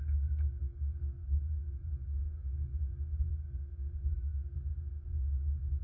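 Flight-deck noise of an Airbus A330-200 taxiing: a steady low rumble from the airliner rolling on concrete with its engines running, with a steady hum above it.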